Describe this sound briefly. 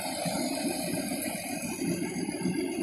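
A fire engine's engine running steadily at the scene, a low even drone with no change.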